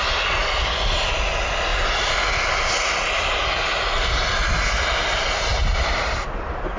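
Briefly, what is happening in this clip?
LNER B12 4-6-0 steam locomotive No. 8572 hauling a train of carriages past, its exhaust chuffing and the carriage wheels clacking over the rail joints.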